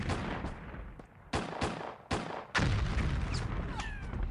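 Gunfire: a string of loud single shots at irregular intervals, about ten in all, each ringing on with a long echo.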